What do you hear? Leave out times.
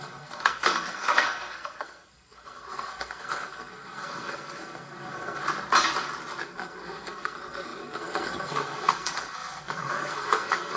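Skateboard wheels rolling over pavement, with a few sharp board clacks.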